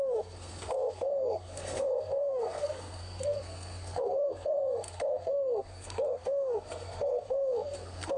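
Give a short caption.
Spotted dove giving its low repeated 'gù' coo.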